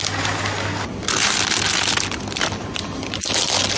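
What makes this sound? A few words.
plastic bag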